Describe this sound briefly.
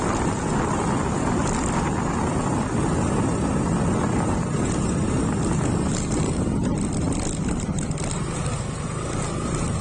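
Motorcycle running steadily at riding speed, mixed with wind noise on the microphone.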